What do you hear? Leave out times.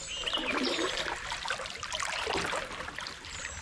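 Kayak paddle strokes in slow river water.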